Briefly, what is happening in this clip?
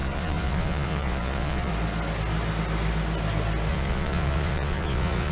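Ursus tractor's diesel engine running steadily under load while it tows a trailer that is spreading lime.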